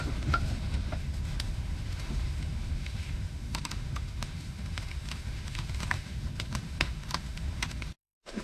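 Open fire burning close by, a steady low rumble with scattered sharp crackles. It starts suddenly and cuts out abruptly near the end.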